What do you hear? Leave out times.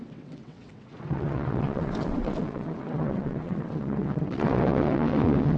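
A rumbling, thunder-like noise with no clear tone on the film soundtrack.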